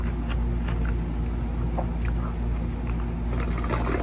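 Close-up chewing: faint, scattered wet mouth clicks as a man eats a burrito, with a denser cluster near the end as he bites into the flour tortilla. A steady low hum runs underneath.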